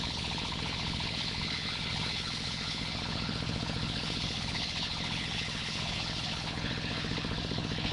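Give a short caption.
Large bench-mounted circular saw running and cutting through sengon wood: a steady machine hum under the hiss of the blade in the wood.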